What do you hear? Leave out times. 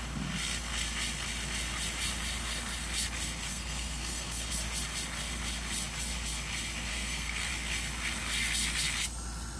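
Electric nail drill with a flat-edged metal bit grinding the nail around the cuticle.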